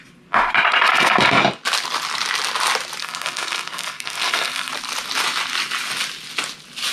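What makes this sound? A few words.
can lid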